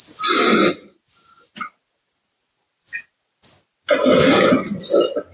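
Breathy, unpitched noises from a person close to the microphone, once about half a second in and again near the end, with a few faint clicks between.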